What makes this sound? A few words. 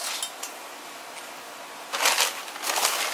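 concrete mix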